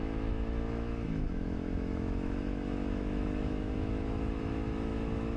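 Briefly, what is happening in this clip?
Honda CRF250L's single-cylinder four-stroke engine accelerating through the gears.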